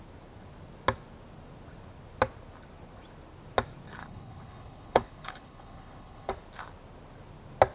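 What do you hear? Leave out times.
Axe blows into a log, hewing along its top face.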